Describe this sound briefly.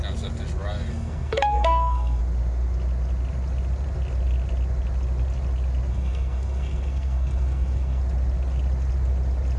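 Jeep Wrangler engine and road noise heard from inside the cabin while driving, a steady low drone.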